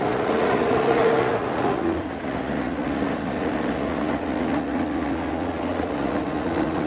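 Off-road 4x4's engine working under load, its pitch rising a little, dropping sharply about one and a half seconds in, then slowly climbing again.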